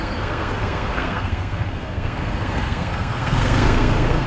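Street traffic noise, with a vehicle passing close and growing louder about three and a half seconds in, then fading back near the end.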